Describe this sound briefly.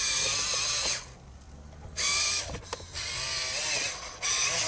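Huina 1573 RC dump truck's small electric motors and plastic gearboxes whining as the tipper bed lifts and the soil load slides out.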